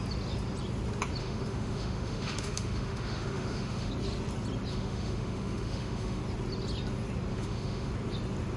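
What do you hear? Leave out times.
City street ambience: a steady rumble of traffic.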